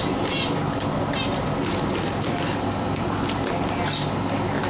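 Utility knife slitting the packing tape along the seams of a cardboard shipping box: a run of sharp clicks and short scraping rasps as the blade and hands work the cardboard.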